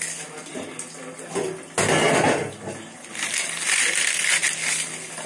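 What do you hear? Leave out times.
Kitchen food-preparation noises: scattered clicks and knocks with crunching and rustling.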